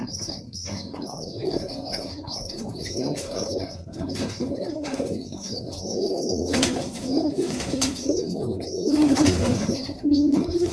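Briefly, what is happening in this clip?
A flock of domestic Runt (Roman) pigeons cooing together in their loft, a continuous overlapping low warble.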